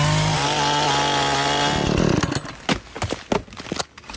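Husqvarna 445 two-stroke chainsaw running at high revs, cutting through a birch log, its pitch falling as it winds down about two seconds in. Then several sharp scrapes and clicks as a match is struck against the side of a matchbox and catches.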